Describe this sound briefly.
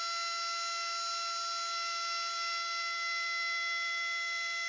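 Brushless-motor CNC spindle (Turnigy P2627L 4200kv) running at a steady high speed.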